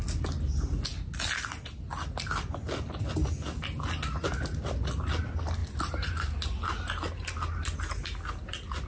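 Close-miked chewing of a mouthful of curry and rice, with many quick wet clicks and smacks from the mouth. A steady low hum runs underneath.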